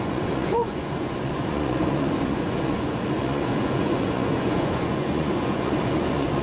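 Steady engine and road noise inside a motorhome's cab while driving, with a brief rising tone just under a second in.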